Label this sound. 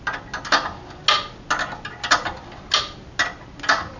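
wrench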